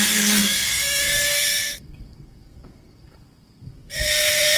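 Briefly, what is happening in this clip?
Handheld rotary tool with a sanding drum whining steadily as it sands a small rusty knurled metal wheel held in a vise.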